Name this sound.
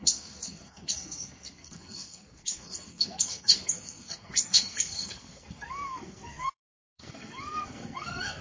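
monkey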